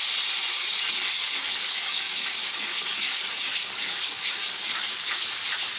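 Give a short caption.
Spice masala of onion, mustard paste and ground spices sizzling hard in hot oil in a pan after a little water is added.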